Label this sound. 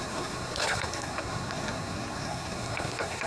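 pocket knife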